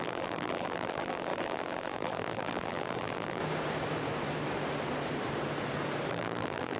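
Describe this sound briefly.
Wind rushing over the microphone of a moving motorcycle, with the engine's note faintly beneath it, its pitch stepping up and down a few times with speed.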